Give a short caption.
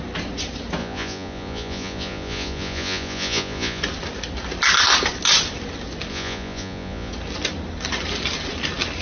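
Clear plastic wrapping sealed with shipping tape around a stack of comic books crinkling as fingers pick at it.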